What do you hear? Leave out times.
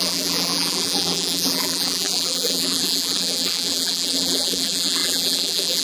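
Small solar-powered toy DC motor and its clear plastic gearbox running in sunlight, a steady high whirring hiss.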